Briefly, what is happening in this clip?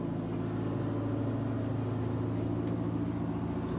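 Detroit Diesel 8V-71T two-stroke V8 diesel in an M3 Grant tank running as the tank drives slowly.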